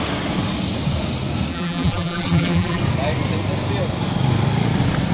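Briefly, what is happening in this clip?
Steady engine and wind noise of a light vehicle driving along a road, heard from on board.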